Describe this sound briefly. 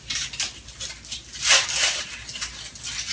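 Fingers breaking and scraping apart a bath bomb to get at the plastic surprise egg inside: irregular scratchy crackles and rubbing.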